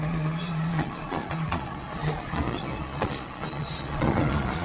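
Automated side-loader garbage truck running with a steady engine hum while its mechanical arm handles a wheeled trash cart, with several sharp knocks and clunks of the cart and arm.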